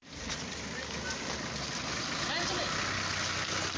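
Steady low rumble of vehicle traffic, with faint voices in the background.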